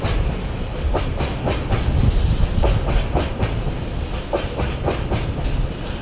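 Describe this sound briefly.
Freight train of loaded oil tank wagons rolling past at speed, the wheels clicking over the rail joints in a rapid clickety-clack over a steady low rumble.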